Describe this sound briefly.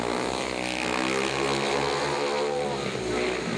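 Speedway motorcycles' 500cc single-cylinder engines racing round the track, their pitch rising and falling again and again as the riders open up on the straights and shut off into the bends.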